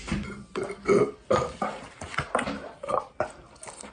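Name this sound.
burp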